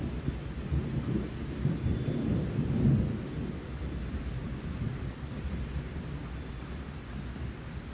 Sound effects > Natural elements and explosions
Thunder rumbling with wind chimes in distance.